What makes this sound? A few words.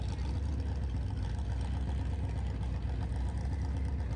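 truck engine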